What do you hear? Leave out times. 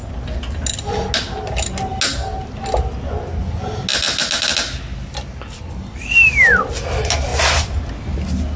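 Socket ratchet clicking in quick runs as a motorcycle's fork-clamp bolt is worked with a 16 mm socket, among scattered clinks and knocks of metal tools and parts, over a steady low hum.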